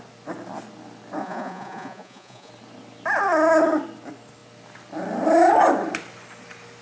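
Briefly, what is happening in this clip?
A 19-day-old Labrador retriever puppy crying out.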